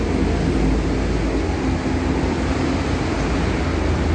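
Steady low rumble of road traffic, even throughout, with no distinct events standing out.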